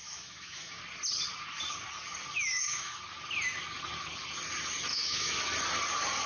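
Outdoor ambience: scattered short, high bird chirps over a steady insect hiss that grows louder toward the end.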